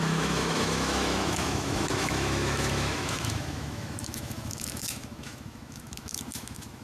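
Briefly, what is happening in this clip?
Person biting and chewing prawn close to the microphone.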